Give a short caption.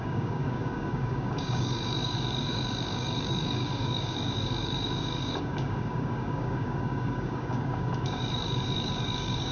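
Steady mechanical hum of a small liquid-circulation pump together with the buzz and whine of a tabletop ultrasonic cleaner.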